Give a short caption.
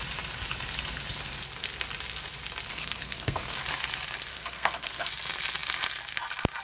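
Cabbage okonomiyaki batter sizzling in hot oil in a frying pan, stirred and pressed with a spatula; a few sharp ticks of the spatula against the pan.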